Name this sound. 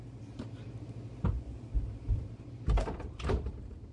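phone handling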